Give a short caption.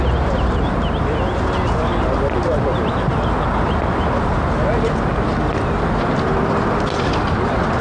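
Distant men's voices talking and calling on a field over a steady low rumble.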